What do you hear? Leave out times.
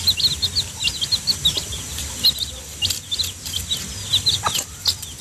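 Young chicks peeping constantly in quick high-pitched cheeps while a mother hen clucks low to them over food.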